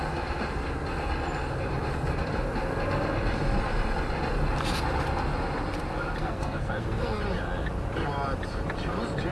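Steady rumble of engine and road noise inside a car driving in city traffic, with a single sharp click about halfway through.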